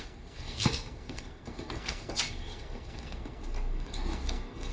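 Unpacking handling noises: a series of sharp knocks and clicks with rustling as the blower's cardboard box is opened and its parts taken out.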